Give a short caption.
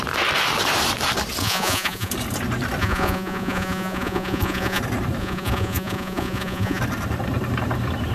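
Small riding-scale locomotive's engine running steadily as it pulls along the track, a low even drone.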